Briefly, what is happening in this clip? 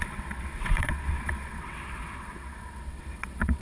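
Wind rushing over an action camera's microphone in paraglider flight: a steady rush with low buffeting rumble, broken by scattered clicks and knocks.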